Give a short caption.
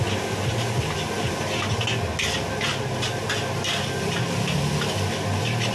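Fried rice stir-fried in a wok.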